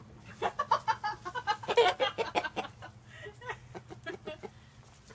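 Chickens clucking and squawking in a rapid, excited flurry, loudest about two seconds in, then thinning to scattered clucks: hens agitated as they chase one that has caught a small snake.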